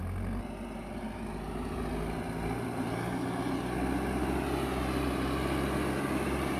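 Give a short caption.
Mahindra backhoe loader's diesel engine running and revving up repeatedly under load as it drives and pushes soil with its front bucket. A high reversing alarm beeps at times.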